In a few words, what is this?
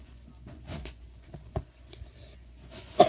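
cough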